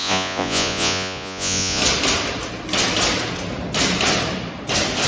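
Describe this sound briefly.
Pneumatic nailing heads of an automatic wood pallet nailing machine firing nails in an irregular series of sharp shots, with bursts of air hiss.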